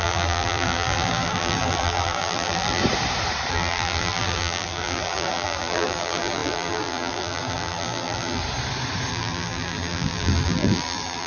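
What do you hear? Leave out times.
Fire truck's Detroit Diesel Series 60 engine running steadily at idle.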